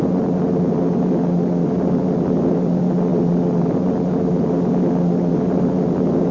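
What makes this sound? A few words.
aircraft engine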